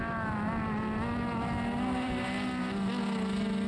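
Autocross 'specials' race car engines running hard at high revs, the engine note steady with a slight wavering in pitch as the throttle is worked.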